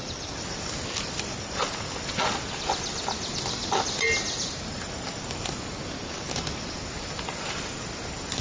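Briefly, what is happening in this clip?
Outdoor forest sounds: scattered sharp clicks and snaps, with a few short insect-like trills over a faint, steady high tone and background hiss.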